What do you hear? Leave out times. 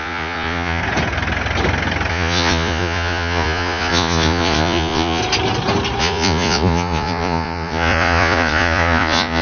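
Powertrac Euro 50 tractor's diesel engine running with a steady low hum, and scattered knocks and rattles.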